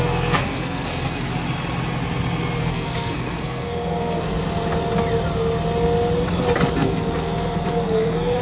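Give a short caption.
JCB 3DX backhoe loader's diesel engine running under load while the backhoe digs soil and dumps it into a tractor trolley, with a steady whining note that dips now and then.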